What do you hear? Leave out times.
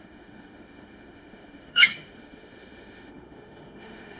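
LMS Princess Royal class steam locomotive 6201 Princess Elizabeth, a four-cylinder Pacific, working toward the microphone from a distance, heard as a steady rumble that grows louder.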